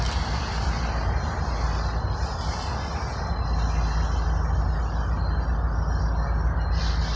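Road traffic passing, under a steady low diesel rumble from the distant approaching freight train's locomotives, which firms up into a deeper hum about halfway through. A few short high chirps come over the top.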